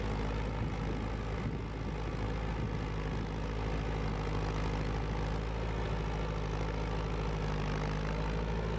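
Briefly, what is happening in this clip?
Tractor engine running steadily under load while pulling a two-bottom moldboard plow through sod.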